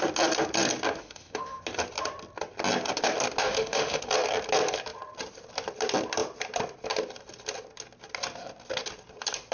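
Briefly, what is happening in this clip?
Kitchen knife sawing through a thin clear PET plastic bottle.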